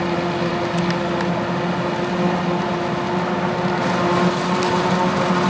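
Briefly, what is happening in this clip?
Krone BiG X 530 forage harvester chopping maize, with a tractor running alongside: a steady machinery drone with a held hum, growing louder.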